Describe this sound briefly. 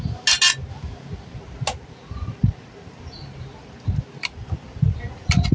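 Handling sounds of speaker wires being fitted into spring-clip speaker terminals: scattered sharp clicks.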